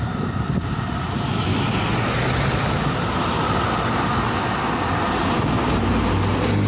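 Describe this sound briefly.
Melbourne A-class tram running in along the track and slowing to a stop.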